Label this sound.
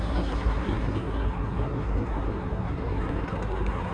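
ambient noise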